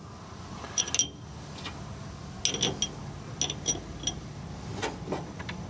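Metal hand tools and small steel parts clinking and tapping against each other: a string of sharp, irregularly spaced metallic clinks, the loudest a little over half a second in.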